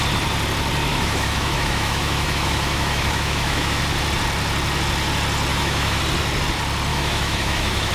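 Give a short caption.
Older John Deere tractor's diesel engine running steadily as the tractor drives, heard close up from inside the cab.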